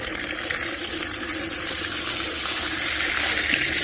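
Water gushing steadily from an outdoor frost-free hose bib and splashing onto dry leaves, with a hand put into the stream near the end. The line is being flushed of discolored, sediment-laden water after a bladder pressure tank replacement.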